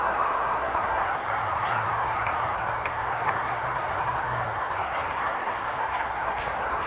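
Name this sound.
squirrel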